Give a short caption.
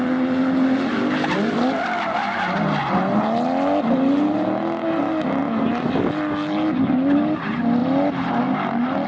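Two drift cars sliding in tandem.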